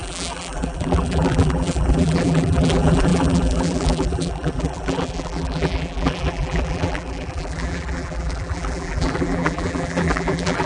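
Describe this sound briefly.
Strong gusting wind blasting the phone's microphone, over storm waves surging and breaking across a concrete breakwall that the sea has risen above.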